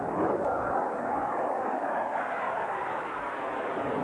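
Jet fighter flying past, its engine noise loud and continuous, with a slow downward sweep in the rushing sound as it passes.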